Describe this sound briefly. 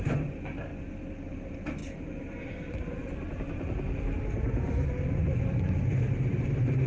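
Detroit People Mover car running on its elevated guideway.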